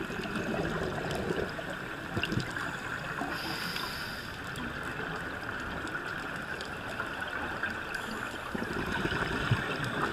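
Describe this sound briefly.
A scuba diver breathing through a regulator, heard underwater.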